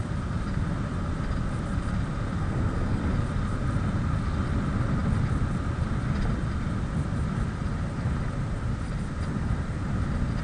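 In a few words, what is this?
bicycle descent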